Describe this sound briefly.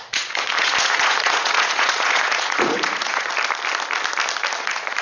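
Audience applauding.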